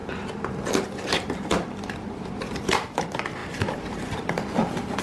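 Cardboard box being opened by hand: the end flap and tab are pulled and the box is handled, giving soft rustling and scraping with a few sharp clicks.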